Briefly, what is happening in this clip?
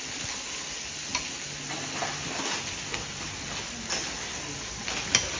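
Beef sizzling in a frying pan over a portable gas burner: a steady hiss, with short clicks now and then as tongs and chopsticks touch the pan and turn the meat.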